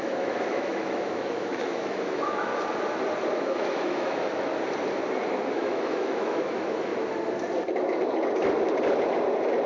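Steady, even, echoing din of an indoor swimming pool hall, with water noise and room hum and no distinct splash.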